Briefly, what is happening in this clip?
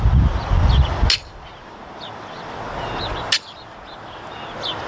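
Outdoor ambience: small birds chirping.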